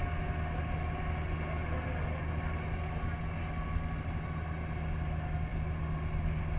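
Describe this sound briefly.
Iseki farm tractor's diesel engine running steadily under load as it plows a flooded rice paddy. It is a constant low hum with a faint higher whine above it.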